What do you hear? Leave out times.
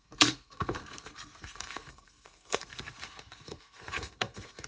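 Paper and plastic wrapping rustling and crinkling as hands unwrap and handle printed photos, with a few sharp clicks and taps.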